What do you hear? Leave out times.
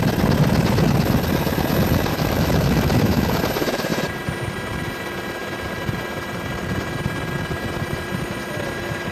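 Helicopter rotor and engine noise heard from inside the cabin.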